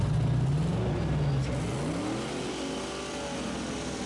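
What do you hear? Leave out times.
Rock crawler buggy's engine running at low revs under load.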